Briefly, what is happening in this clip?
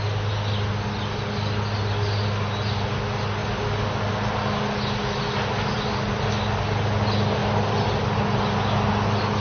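Outdoor neighborhood ambience.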